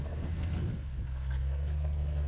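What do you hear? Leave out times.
Lifted Jeep Cherokee's engine pulling hard under load as it crawls up a rock ledge.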